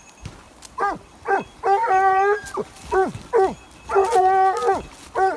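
A dog giving tongue in a rhythmic run of calls: two short yelps that drop in pitch, then a drawn-out howl. The pattern comes twice and ends on one more yelp.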